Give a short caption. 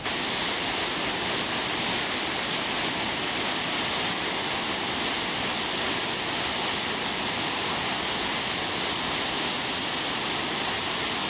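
The Spokane River near flood stage, whitewater cascading over falls.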